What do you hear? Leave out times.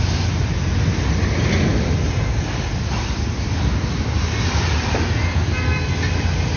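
Pressure washer running with a steady low hum while its water jet hisses against a car's body and wheels, over passing road traffic.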